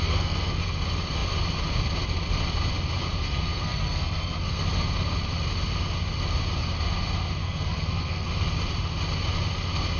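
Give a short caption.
2005 Harley-Davidson Road King's Twin Cam 88 V-twin running steadily while riding at speed, under heavy wind rush on the microphone.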